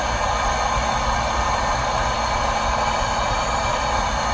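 Steady, even rushing noise with a low rumble underneath, unchanging throughout.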